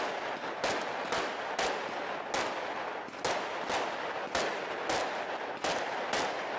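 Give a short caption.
Aerial fireworks launching and bursting in quick succession.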